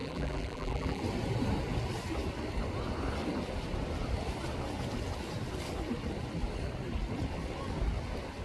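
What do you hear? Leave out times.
Wind rumbling on the microphone over the wash of choppy sea, with a center-console boat's outboard motors running as it crosses rough water. The noise is steady throughout.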